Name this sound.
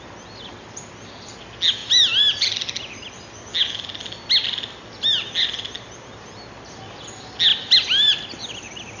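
great kiskadee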